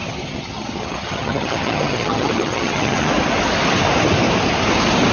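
Sea waves of an incoming tide washing up the beach: a steady surf noise that builds slowly in level.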